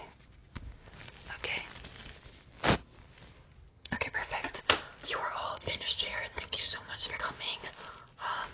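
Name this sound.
whispering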